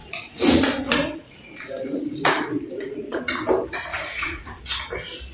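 Eating by hand: fingers mixing rice and katla fish-head curry on plates and breaking the fish head, with wet squelches, chewing and lip-smacking in irregular short clicks.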